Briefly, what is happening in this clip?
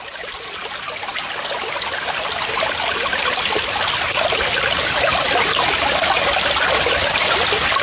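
Mountain stream rushing and splashing over rocks, fading in from silence and growing gradually louder.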